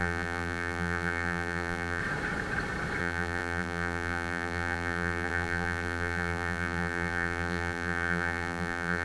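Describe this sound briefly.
Waterfall pouring steadily into a koi pond: a continuous, unchanging rush of falling and splashing water.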